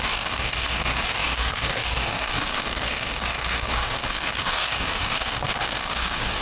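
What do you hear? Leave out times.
Marinated pomfret steaks shallow-frying in a little oil in a nonstick pan: a steady sizzle with scattered small crackles.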